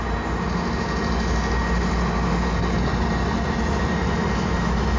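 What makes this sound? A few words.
train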